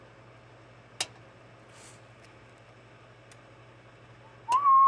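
A low steady hum with a single click, then about four and a half seconds in another click and a loud, steady high tone that holds: a test tone keyed into the transmitter on sideband, driving the MaCo 300 tube amplifier to about 350 watts.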